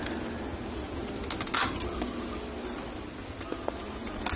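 Mostly near silence, broken by a few faint, sharp crinkles of tissue paper and plastic mesh being picked away from the entrance of a stingless-bee log, the loudest about two seconds in and a quick cluster near the end.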